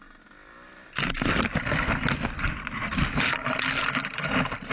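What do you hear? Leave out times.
Dirt bike engine running along a trail, its pitch rising and falling, with a few sharp clicks.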